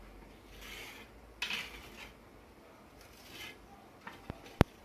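Metal putty knife scraping and smoothing Aguaplast filler paste over a wall, in about four separate strokes, with a sharp click about four and a half seconds in.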